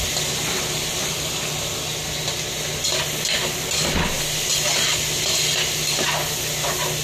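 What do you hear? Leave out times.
Chicken and pork pieces sizzling in a pot with sautéed garlic, onion and ginger while a metal spatula stirs them, searing the meat.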